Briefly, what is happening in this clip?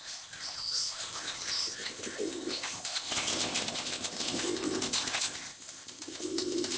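A flock of domestic pigeons cooing in a loft, several low coos one after another.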